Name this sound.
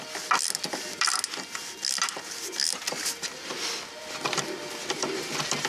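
wire terminal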